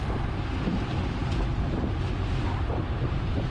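Wind blowing on the microphone over the low steady rumble and water rush of a fishing boat under way while trolling.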